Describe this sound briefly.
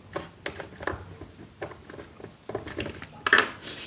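Screwdriver tightening the screw terminal of a single-pole miniature circuit breaker (MCB) on a DIN rail: a run of small irregular clicks and scrapes.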